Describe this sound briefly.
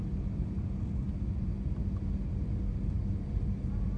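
Steady low rumble of cabin noise inside a jet airliner on final approach: engines and airflow over the fuselage, with a constant hum tone running through it.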